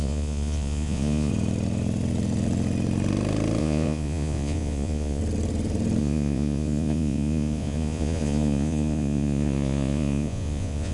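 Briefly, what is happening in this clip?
Motorcycle engine running under way.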